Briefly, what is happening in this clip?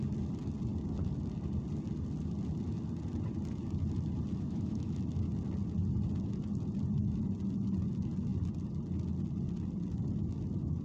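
Inside a car driving on a wet road at night: steady road and tyre noise with the engine underneath.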